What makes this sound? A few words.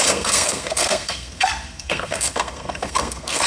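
screwdriver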